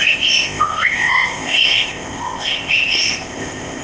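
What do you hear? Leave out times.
Pet Alexandrine parakeets giving a run of short chirps and whistles.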